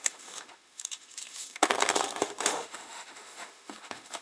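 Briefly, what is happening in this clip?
Plastic parts bag crinkling and rustling as small spare propellers are handled and taken out.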